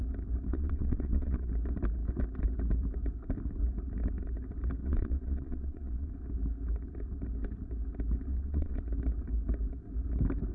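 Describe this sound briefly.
Wind buffeting the microphone of a moving camera.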